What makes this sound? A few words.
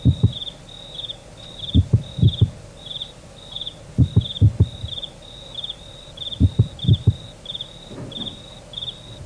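thuds and crickets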